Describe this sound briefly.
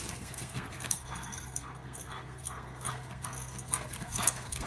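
Two dogs, one of them a Doberman, play-chasing and wrestling on grass: quick, irregular thuds and scuffles of paws and bodies, with a steady low hum underneath.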